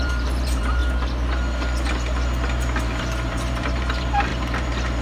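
Airman mini excavator's diesel engine running steadily, with scattered light clicks from the machine working over the ground.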